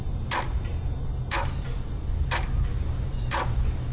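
Steady ticking, one sharp tick about every second, over a low steady hum.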